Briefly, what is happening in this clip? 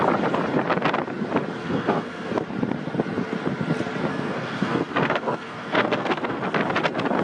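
Wind buffeting the microphone over the road noise of a moving car, heard from inside the car, with frequent short gusts.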